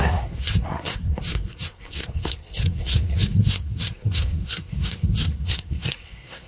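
A knife scraping the scales off a pike: quick repeated scraping strokes, about four or five a second, with short pauses, over a low rumble.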